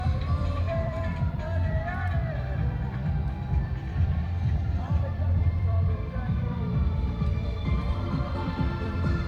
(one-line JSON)
{"title": "Rue du Pere Boiteau, Réunion - 20200623 21H corteges electoral CILAOS", "date": "2020-06-23 21:00:00", "latitude": "-21.13", "longitude": "55.47", "altitude": "1204", "timezone": "Indian/Reunion"}